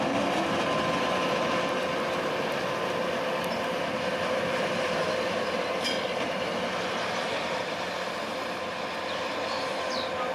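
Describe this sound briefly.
Ludmilla diesel locomotive running light past, its V16 diesel engine running with a steady whine.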